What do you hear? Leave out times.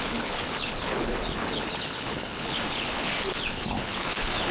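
Steady high-pitched insect drone over the scattered snaps and rustles of leafy greens being handled and trimmed.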